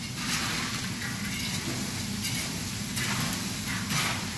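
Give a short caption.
A flat metal spatula turning over a large steel pot of uncooked pasta mixed with oil and vegetables.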